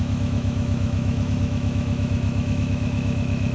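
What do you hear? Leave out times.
Turbocharged Subaru WRX flat-four engine in a VW bus running steadily at idle, with a thin steady high whine over the engine note.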